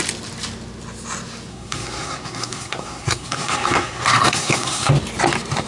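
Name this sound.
plastic wrapper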